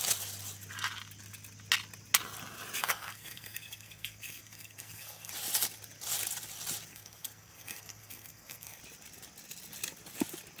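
Dry leaves and twigs rustling and crinkling as they are handled and arranged into a kindling pile, with a few sharp snaps and clicks scattered through.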